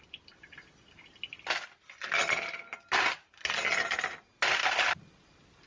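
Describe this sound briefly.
Glass and ice clinking, with coffee poured from a glass server over ice cubes into a glass while iced drip coffee is made.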